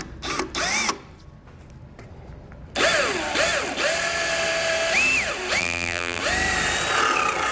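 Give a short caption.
Power drill with a twist bit drilling a hole in metal: a few short spurts of the motor spinning up.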